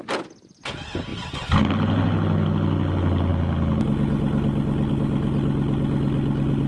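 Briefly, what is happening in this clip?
A few knocks and thumps.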